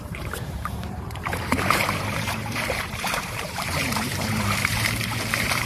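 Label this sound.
water splashing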